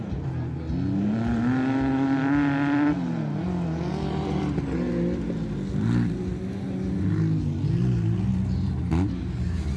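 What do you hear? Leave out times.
Racing buggy engines revving hard and easing off again and again on a dirt track, the pitch climbing and dropping with each acceleration, gear change and corner.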